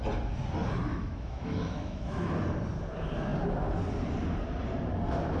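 Matterhorn Bobsleds coaster car running on its tubular steel track, a loud continuous rumble and rattle from the front seat of a ride that is very rough.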